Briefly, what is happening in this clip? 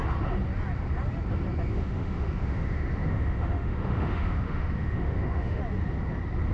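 Electric commuter train running at speed, heard from inside the passenger car: a steady, loud rumble of wheels on rails with a thin, steady high whine over it.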